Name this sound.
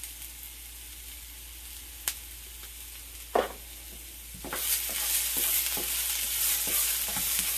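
frying food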